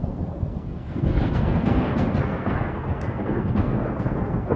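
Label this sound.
thunder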